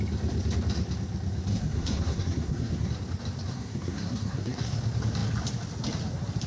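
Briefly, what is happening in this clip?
Low, steady engine hum of road vehicles at a railway level crossing.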